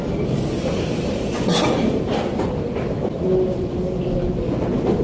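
Background noise of a busy chess tournament hall, with faint voices murmuring and one sharp click about one and a half seconds in.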